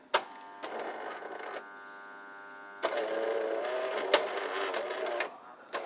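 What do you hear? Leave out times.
Automatic coffee machine working through its dispensing cycle into a cup of frothed milk.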